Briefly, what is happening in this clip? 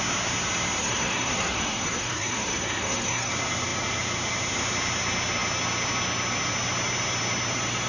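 CNC rotating-wire cutting machine running steadily, its spinning wire cutting through a mineral wool slab: an even mechanical hum and hiss with a few steady tones.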